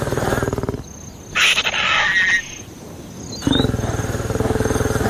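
Lioness growling in two long stretches, with a short, louder snarl about one and a half seconds in.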